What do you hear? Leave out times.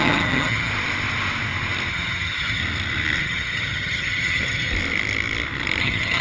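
Off-road motorcycle engine heard from a camera on the bike while racing, its pitch rising and falling as the throttle opens and closes, with wind noise on the microphone and a few sharp knocks from bumps in the track.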